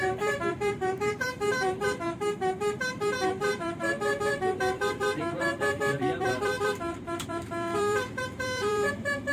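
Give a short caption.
A bus's telolet horn, a set of electrically switched multi-tone air horns, playing a long tune note by note. The notes step abruptly from pitch to pitch, with the bus's engine running underneath.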